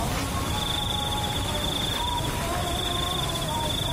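An insect trilling at one high, steady pitch in runs of about two seconds with short breaks between them, over a quiet outdoor background.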